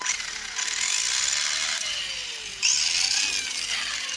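Tamiya Grasshopper RC buggy's electric motor and gearbox running under throttle, driving the rear wheels while they spin in the air. It is a steady whirring that gets louder in two steps, about a second in and just under three seconds in, with a faint whine that falls in pitch; it cuts off at the end.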